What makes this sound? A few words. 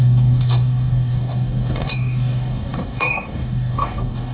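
hum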